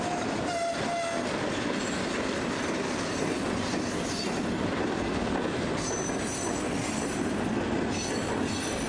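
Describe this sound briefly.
Freight train tank cars and covered hopper cars rolling past close by, wheels clacking over rail joints under a steady rumble.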